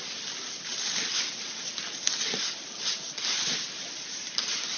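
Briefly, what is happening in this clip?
Roasted coffee beans rustling and rattling as they are stirred, scooped and poured with wooden scoops in woven bamboo trays, in repeated irregular swishes.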